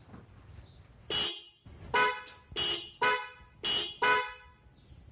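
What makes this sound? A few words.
car horn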